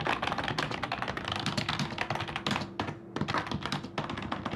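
Fast typing on a computer keyboard, a dense run of key clicks with a brief pause about three seconds in.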